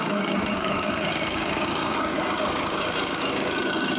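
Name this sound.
motorcycle engine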